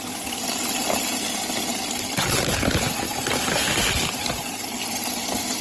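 Water running into a Bosch front-loading washing machine as it fills at the start of a wash cycle, a steady rushing. About two and a half seconds in, a louder rustling and rattling of detergent pearls and their plastic bag being handled.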